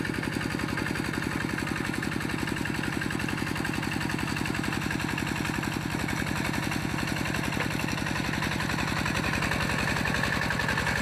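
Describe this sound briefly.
Kubota RT120 single-cylinder diesel engine on a two-wheel walking tractor running steadily under load as the tractor's cage wheels work through a flooded paddy, its firing beat even throughout.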